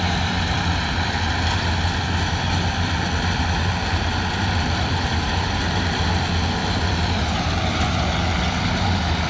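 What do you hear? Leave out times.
Tractor engine running steadily at a constant speed, a low even drone.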